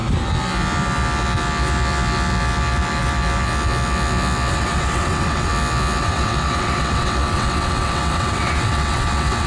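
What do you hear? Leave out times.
Electric hair clippers buzzing steadily as they cut a fade with a half guard, the tone shifting a couple of times as the blade moves through the hair.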